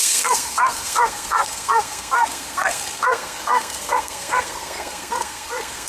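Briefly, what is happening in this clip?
Mixed-breed hunting hound baying on a hare's trail.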